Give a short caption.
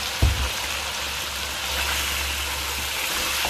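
Mutton karahi sizzling in hot oil in a karahi wok as it is stirred, with a few knocks of the spoon against the pan over a steady low hum. The water has cooked off and the oil has separated, the final frying stage of the masala.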